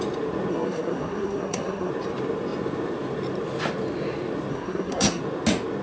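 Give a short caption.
Tekton hand hammer striking 3/8-inch 1018 steel bar on an anvil face while forging a hook, in groups of sharp metallic blows.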